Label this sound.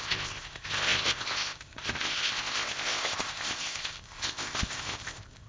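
paper wrapper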